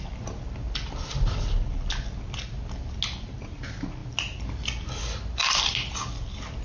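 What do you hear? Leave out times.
A person eating close to the microphone.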